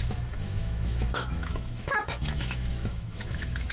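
Yellow plastic Kinder Surprise capsule handled and pried open by hand: several sharp plastic clicks and snaps, the loudest about two seconds in, with light rustling in between.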